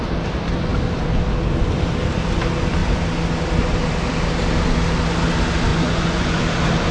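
Steady street ambience with a low, constant mechanical hum running under a wash of outdoor noise.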